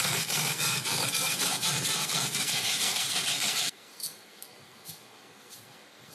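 A garlic clove being grated on a plastic box grater: fast back-and-forth scraping strokes that cut off suddenly about three and a half seconds in. After that it is quiet apart from a few faint clicks.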